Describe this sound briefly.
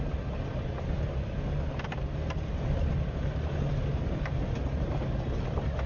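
Isuzu Elf microbus's diesel engine running steadily under load, heard from inside the cabin, with irregular knocks and rattles throughout.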